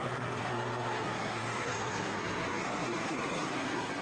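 Steady road traffic noise from passing cars, with a low engine hum under it.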